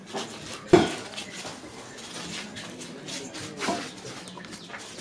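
Hands handling filled paper firework tubes on corrugated cardboard: light knocks and scraping, with one sharp knock about a second in.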